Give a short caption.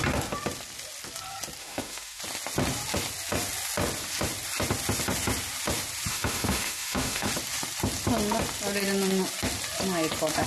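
Clam meat frying in oil in a non-stick pan, sizzling steadily, while a wooden spatula scrapes and taps against the pan as it is stirred.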